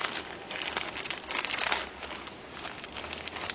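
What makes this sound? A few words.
plastic bag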